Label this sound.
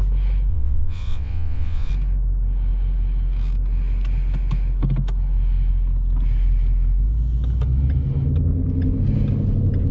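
car engine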